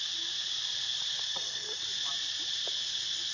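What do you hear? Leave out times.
Steady, high-pitched insect chorus of chirring crickets.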